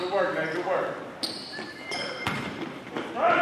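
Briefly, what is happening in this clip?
Basketball game in an echoing gym: the ball bouncing on the hardwood floor in repeated sharp knocks, with players shouting on the court.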